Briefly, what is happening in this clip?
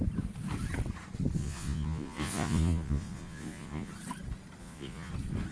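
Wind buffeting the microphone in irregular gusts over the splash and slap of choppy water, heard from a small boat.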